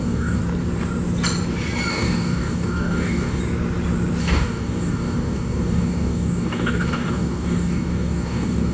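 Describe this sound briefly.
Outdoor ambience.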